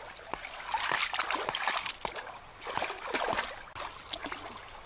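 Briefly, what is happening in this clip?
Water splashing and trickling in many small, irregular splashes, with sharp drips and clicks scattered throughout.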